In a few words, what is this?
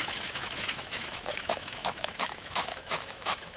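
cattle hooves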